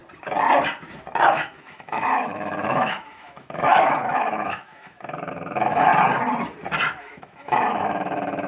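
Staffordshire bull terrier growling in a run of about six drawn-out bouts with short pauses between them, the later bouts lasting over a second.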